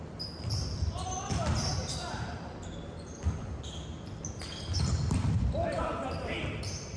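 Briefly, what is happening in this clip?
Indoor volleyball rally on a hardwood gym floor: sneakers squeak in short high chirps, the ball is struck and feet land with thuds, and players shout, all echoing in a large hall.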